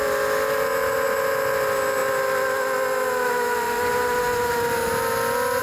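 FPV multirotor's electric motors and propellers whining steadily in flight, heard through the onboard camera. The pitch sags a little in the middle and rises again near the end.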